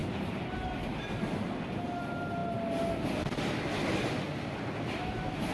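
Steady roar of a flood-swollen river, with the rumble of a four-storey concrete building collapsing about two and a half seconds in.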